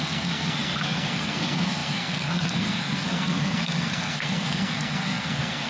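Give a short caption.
Shallow tidal-flat water gently lapping and trickling among reeds, a steady wash of sound with scattered small ticks and clicks and a low steady rumble underneath.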